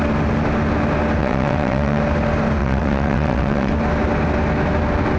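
Sherp ATV's diesel engine running steadily with the vehicle under way, heard from inside the cab: a low rumble with a constant hum over it.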